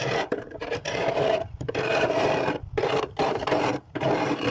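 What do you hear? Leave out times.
A large metal spoon scraping flaky frost off the inside wall of a freezer.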